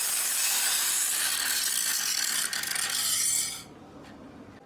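Corded electric angle grinder grinding the edge of a steel chequer plate, a loud steady grind of disc on metal that stops about four seconds in.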